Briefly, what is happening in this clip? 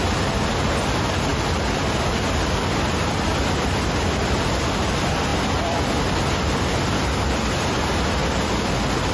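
Steady rush of water from an indoor sheet-wave surf simulator, its pumped sheet of water streaming fast up the padded slope.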